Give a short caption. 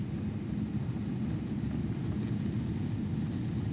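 Jet airliner cabin noise in cruise-like flight, heard from inside the cabin: a steady, low, even rush of engine and airflow noise with a faint constant hum, unchanging throughout.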